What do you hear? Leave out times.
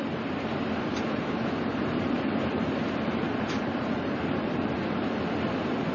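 Steady road noise inside a pickup truck's cab on a wet, snowy highway: tyres hissing on the slush, the engine running and the defroster fan blowing, with a couple of faint ticks.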